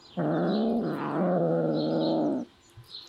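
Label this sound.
cat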